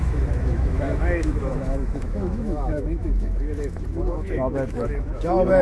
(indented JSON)
{
  "title": "Ristorante 59, (romanlux)",
  "description": "Saluti italiani davanti al ristorante alle 2 di notte... (EDIROL R-09HR)",
  "latitude": "38.12",
  "longitude": "13.36",
  "altitude": "27",
  "timezone": "Europe/Berlin"
}